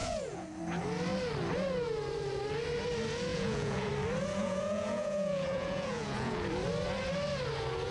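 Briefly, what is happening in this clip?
FPV racing quadcopter's motors whining, the pitch rising and falling constantly with the throttle. A lower engine note from the Mk II Ford Escort race cars runs underneath.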